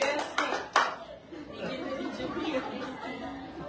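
Small-group applause tapering off within the first second, with a sharp click about a second in, then low indistinct chatter and murmuring.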